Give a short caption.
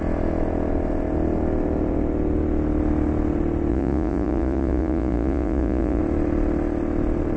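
Customized Honda Cross Cub's 110 cc single-cylinder four-stroke engine running at a steady cruise, with a loud exhaust note and wind rush on the microphone.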